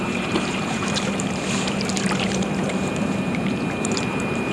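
Steady outdoor wind and water ambience at a lakeshore, with a low steady hum underneath and a few faint ticks.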